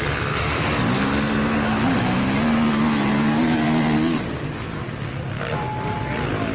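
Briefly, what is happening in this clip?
Single-cylinder four-stroke Honda CRF450R motocross bike accelerating hard off a practice start.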